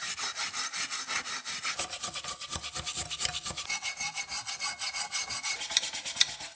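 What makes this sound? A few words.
scraper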